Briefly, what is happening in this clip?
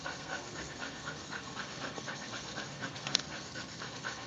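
Rottweiler panting, faint, quick and even.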